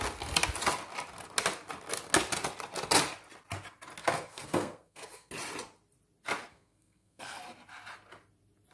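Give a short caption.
Clear plastic packaging crinkling and crackling as a plastic blister tray is pulled out of its plastic bag.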